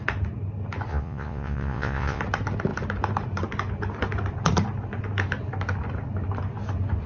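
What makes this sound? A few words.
lint roller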